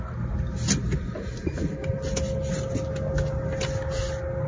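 Steady low hum of a boat motor running, with a thin steady whine that grows stronger about two seconds in, and a few short hissing bursts over it.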